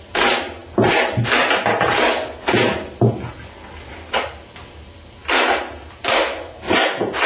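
The action of a modified Steyr AUG bullpup rifle being cycled by hand: a run of about a dozen sharp metallic clacks, each with a short ringing tail, coming irregularly about half a second to a second apart with a longer gap near the middle.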